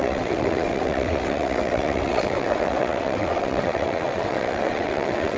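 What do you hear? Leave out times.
Empty ethanol tank cars of a freight train rolling past, their steel wheels running steadily on the rails.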